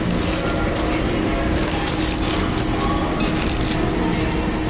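A paper cutlery wrapper crinkling and crackling as it is handled, mostly between about two and three and a half seconds in, over a steady background din with a low hum.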